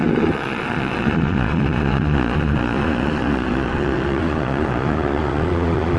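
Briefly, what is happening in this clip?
Aero L-39 Albatros jet trainer's turbofan engine in flight: a steady rushing roar with a high whine that slowly falls in pitch.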